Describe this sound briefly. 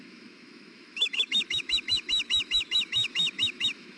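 Ospreys calling.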